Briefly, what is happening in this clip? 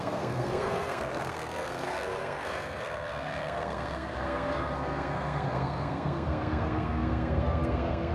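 Modern Hemi V8 drag cars at full throttle, the engine pitch rising and falling several times over a dense rush of noise.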